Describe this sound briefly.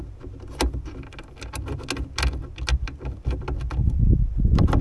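Small metal clicks and rattles of a Scania toolbox-lid latch and its release cable being worked into place by hand.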